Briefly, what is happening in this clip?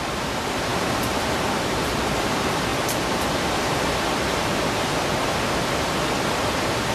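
Floodwater rushing steadily out of a reservoir's overflow spillway outlet tunnel into its stone channel, the overflow running in full flood.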